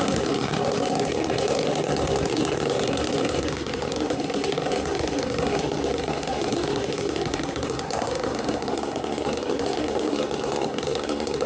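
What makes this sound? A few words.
brush cutter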